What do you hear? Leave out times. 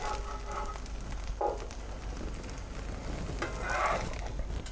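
Plant-based burger patties sizzling as they fry in a skillet, with a few light clicks of a utensil against the pan as they are turned.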